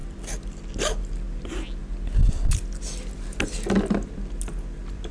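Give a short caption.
Close-miked eating of instant fried noodles: slurping and wet chewing with many small mouth clicks.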